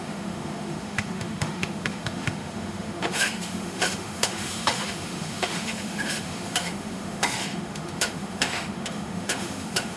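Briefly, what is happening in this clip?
Fried noodles sizzling on a flat iron griddle while metal tongs toss them, clacking and scraping against the hot plate.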